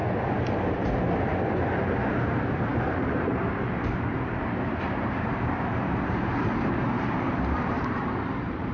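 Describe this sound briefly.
Steady background din, swelling and easing slowly, with a few faint clicks.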